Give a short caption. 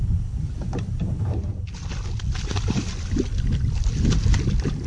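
Wind buffeting the microphone over water lapping against a small kayak's hull.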